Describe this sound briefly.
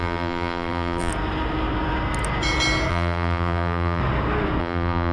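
Fire-engine pumps running steadily, feeding charged hoses, under the talk and shouts of firefighters and onlookers.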